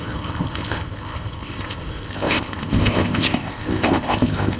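Light clicks and knocks as dachshunds shift their feet on a plastic sit-on-top kayak's deck, with faint jingling of collar tags. Mostly quiet for the first two seconds, the knocks coming from about two seconds in.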